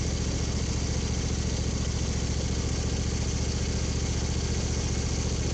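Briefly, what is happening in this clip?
Small John Deere tractor engine running steadily.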